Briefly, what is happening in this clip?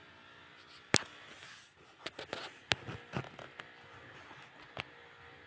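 Irregular sharp clicks and knocks of a Bosch GSB 550 corded impact drill and its power cord being handled and set down on a hard floor. No motor is running.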